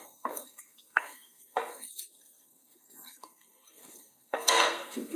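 A spatula scraping and knocking against a tawa as fried potato patties are lifted off it: a few short scrapes in the first two seconds, then a louder, longer scrape near the end.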